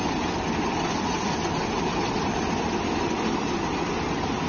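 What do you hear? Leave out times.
Jaswant 950 combine harvester running while cutting wheat, its engine and threshing machinery growing steadily louder as it comes closer and passes right alongside.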